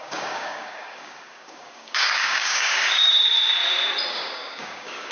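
A volleyball is struck near the start. About two seconds in, spectators break into loud cheering and clapping as the rally ends, fading over about three seconds, with a long, steady high whistle partway through.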